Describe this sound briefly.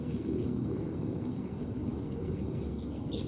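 Small songbirds chirping faintly in short scattered notes over a steady low rumble that swells and fades.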